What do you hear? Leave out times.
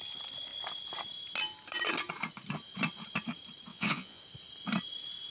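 Night insects trill steadily in the forest.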